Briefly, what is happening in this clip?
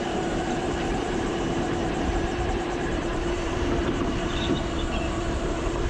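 Go-kart running on the track during a race: a steady, unbroken drone with one constant tone that holds its pitch throughout.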